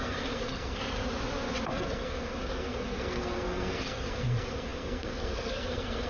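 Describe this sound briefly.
Many honeybees buzzing steadily around an open hive. A few short wooden knocks of hive boxes and cover being handled sound over the hum.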